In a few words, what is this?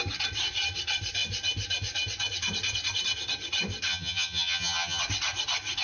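pot scraping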